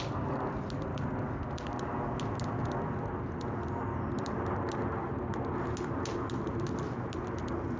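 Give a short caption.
Wood crackling and snapping in scattered small cracks as a log being split is worked apart by hand, over a steady low hum.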